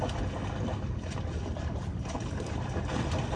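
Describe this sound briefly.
Sea water sloshing and splashing close to the microphone, over a steady rumble of wind noise.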